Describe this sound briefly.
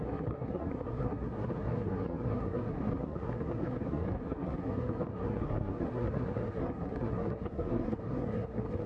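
Motorboat engine running steadily under way.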